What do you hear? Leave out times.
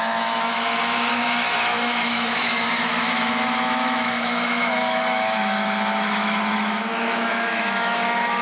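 1300 cc four-cylinder Lada and Samara touring cars racing on a wet track. The engines run at high revs, their pitch climbing through the gears and dropping at each shift several times, over a hiss of tyre spray.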